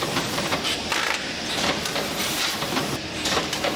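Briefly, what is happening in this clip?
Leepack RT-110 ten-station automatic pouch-packing machine running: a continuous, busy metal clatter of many irregular clicks and knocks over a steady mechanical noise.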